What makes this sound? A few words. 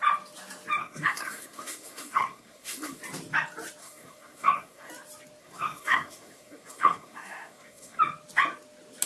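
dog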